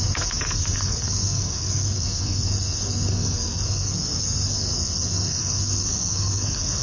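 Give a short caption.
Insects shrilling in a steady, unbroken high-pitched chorus over a low background rumble.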